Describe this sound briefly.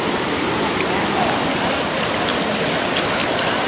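Swollen river after rain rushing past in a steady, even flow of water noise.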